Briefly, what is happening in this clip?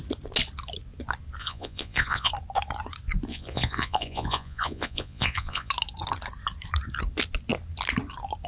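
Close-miked mouth sounds of chewing soft, fudgy planet chocolate rolled around in the mouth: many irregular sharp, wet clicks of lips and tongue.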